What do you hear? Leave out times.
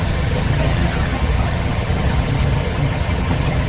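City transit bus engine idling with a steady low rumble while the bus stands stuck in snow.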